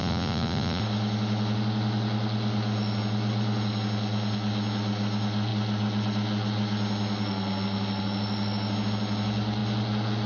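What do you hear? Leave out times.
A tricopter's three electric motors and propellers running, heard loud and close from the camera mounted on the craft as it lifts off and climbs.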